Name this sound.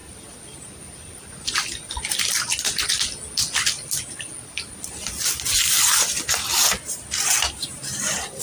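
water splashing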